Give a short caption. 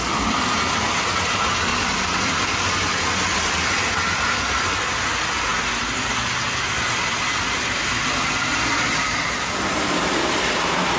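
Prewar Marx tinplate toy freight train running on its track: a steady rumbling clatter of wheels and sheet-metal cars that swells and fades several times.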